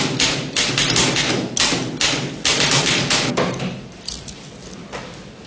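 Manual typewriter keys struck in a quick, uneven run of about four strokes a second, stopping about three and a half seconds in, followed by a few faint scattered knocks.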